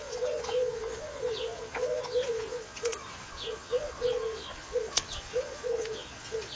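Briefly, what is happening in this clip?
Pigeons cooing in a steady, unbroken run of short rising-and-falling coos.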